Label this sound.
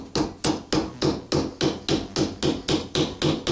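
mallet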